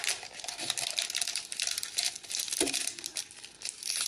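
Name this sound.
wrapper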